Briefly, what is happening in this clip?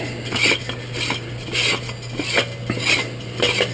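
Irregular light metal clicks and scrapes as a free-float quad rail is turned by hand and threaded onto an AR-15's barrel nut, over a faint steady hum.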